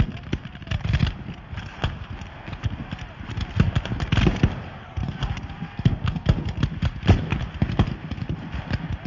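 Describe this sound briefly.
Black-powder rifle-muskets firing in a dense, irregular crackle of many shots, with men's voices among them.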